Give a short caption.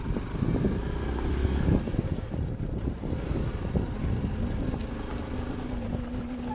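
Two-wheeler engine running steadily while riding over a rough gravel road.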